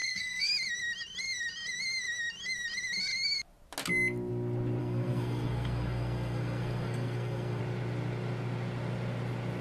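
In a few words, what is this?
kettle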